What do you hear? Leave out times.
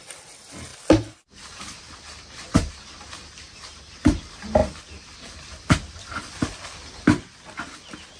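A long wooden pestle pounding steamed glutinous rice in a stone mortar into dough for rice cakes.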